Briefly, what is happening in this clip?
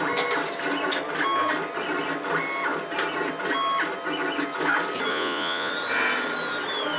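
LulzBot Mini 3D printer at work, its stepper motors whining as the print head moves.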